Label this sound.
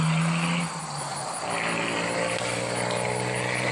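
engine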